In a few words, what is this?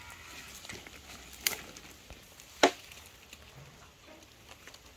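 click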